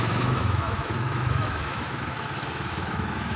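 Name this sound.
vehicle engine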